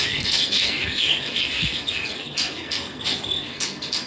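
Birds chirping and chattering in the background, with a few light clicks in the second half.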